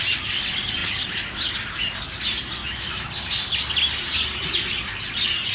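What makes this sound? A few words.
budgerigar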